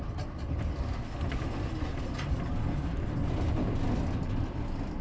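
Tram running along the track, heard from inside its rear cab: a steady rumble of wheels and running gear with a few sharp clicks from the rails. The noise swells around three to four seconds in as a second tram passes on the adjacent track.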